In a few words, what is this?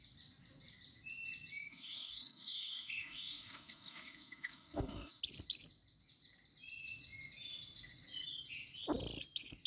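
hanging parrot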